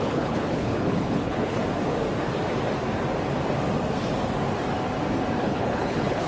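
Loud, steady din of a busy exhibition hall, machinery and crowd noise blended into an even rumble, with a large-format inkjet printer running in the mix.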